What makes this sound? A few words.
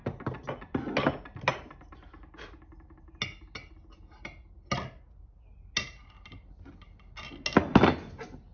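metal parts, pouring liquid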